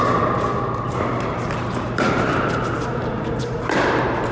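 Pickleball paddles hitting a plastic pickleball back and forth in a rally. Four sharp pops come about two seconds apart, and each one rings briefly and fades in the large hall.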